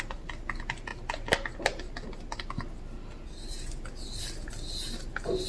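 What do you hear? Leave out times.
Wooden craft stick stirring acrylic paint mixed with Mod Podge and Floetrol in a small plastic cup. Its tip repeatedly clicks and scrapes against the cup's wall and bottom, in two longer runs of quick strokes.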